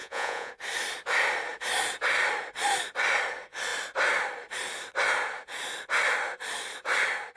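Rapid, heavy panting breaths, about two a second, evenly paced throughout.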